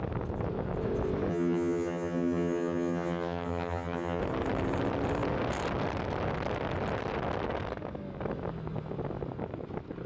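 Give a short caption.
KTM RC 200's single-cylinder four-stroke engine accelerating hard through the gears, its pitch rising and dropping back at each upshift.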